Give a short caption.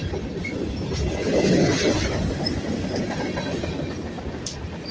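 Freight train of tank cars and covered hoppers rolling past close by: a steady rumble of steel wheels on rail, with faint high wheel squeal and an occasional sharp click.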